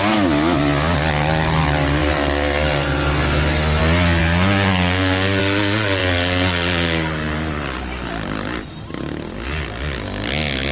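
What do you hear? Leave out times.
Enduro dirt bike engines revving hard and unevenly on steep hill climbs, the pitch wobbling up and down as the throttle is worked.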